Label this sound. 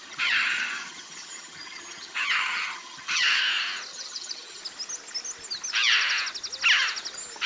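waves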